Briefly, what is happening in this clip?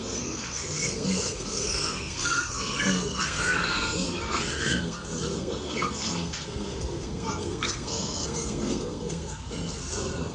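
A crowd of piglets grunting and squealing together in a pen.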